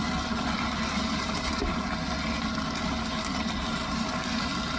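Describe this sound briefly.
Food sizzling in a small electric pot, with a few light taps of a utensil against the pot.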